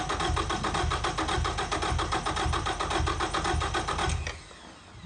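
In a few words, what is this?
car engine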